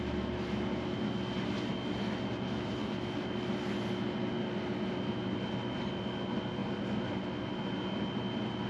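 An electric motor running steadily: an even hiss with a constant high whine over it.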